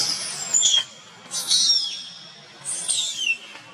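Infant long-tailed macaque screaming in distress while its mother grapples it: three shrill, high calls, each sliding down in pitch.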